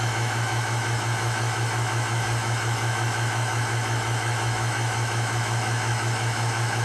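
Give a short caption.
Vacuum pump running steadily with a strong hum, switched on by the pressure controller when the chamber vacuum fell to −97 kPa.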